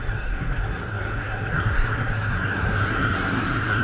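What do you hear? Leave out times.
Skis sliding on groomed snow, a steady hiss, with wind rumbling on the microphone of a body-mounted action camera.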